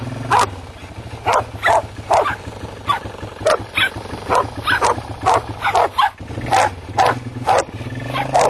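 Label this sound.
dog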